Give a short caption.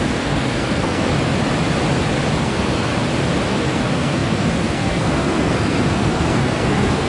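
Fresh water pouring in beneath a partly opened hydraulic sluice gate, churning into foaming rapids. It makes a loud, steady rushing sound.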